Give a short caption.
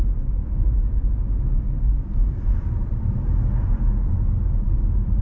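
A car driving through city traffic, heard from inside the cabin: a steady low rumble of road and engine noise.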